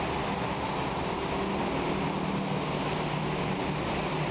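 Steady street traffic noise, with a low engine hum that comes in about halfway through.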